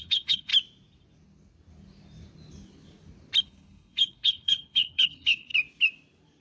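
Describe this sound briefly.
Grey-cheeked bulbul (cucak jenggot) singing: about a dozen short bursts of rapid, chattering repeated notes with pauses between them. Several of the bursts slide down in pitch.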